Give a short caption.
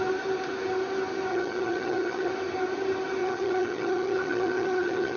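Vitamix blender motor blending cashews and water into a creamy ranch dressing.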